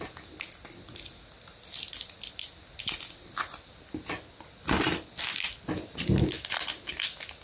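Plastic sauce sachet crinkling and tearing as it is squeezed over chips, with rustling of paper food wrapping: a run of small crackles, densest and loudest about five to six seconds in.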